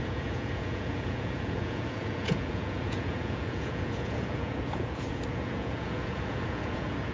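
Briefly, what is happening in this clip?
Semi-truck diesel engine idling steadily, heard from inside the cab, with a few brief knocks and clicks.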